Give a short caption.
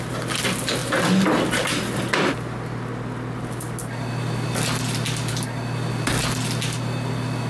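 Hands knocking and tapping on a tabletop.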